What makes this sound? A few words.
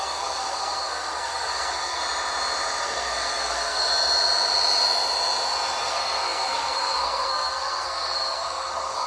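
model train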